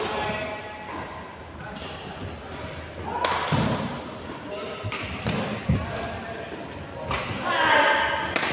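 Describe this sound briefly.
Badminton rackets striking shuttlecocks in doubles rallies, sharp hits scattered irregularly with thuds of players' footsteps, under the chatter of players' voices in a reverberant indoor hall.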